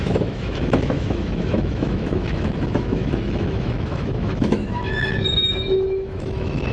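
Freight cars of a Norfolk Southern train rolling past close by: a steady rumble with the clatter of wheels on the rail. From about four and a half seconds in, high-pitched metallic squealing from the wheels comes in, several tones at once.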